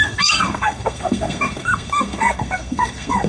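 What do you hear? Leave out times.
Dog whimpering in many short, high-pitched squeaks.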